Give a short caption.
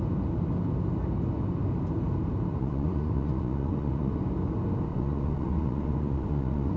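Jet airliner cabin noise heard from a window seat beside the engine on the descent to landing: the engine and rushing airflow as a steady, deep, unbroken noise.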